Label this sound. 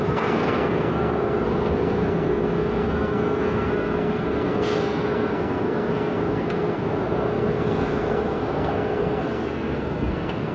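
construction site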